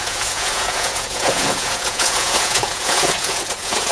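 Plastic bubble wrap rustling and crinkling as it is handled and pulled open around a wrapped part, with small crackles throughout.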